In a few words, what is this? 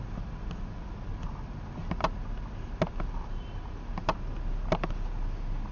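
background noise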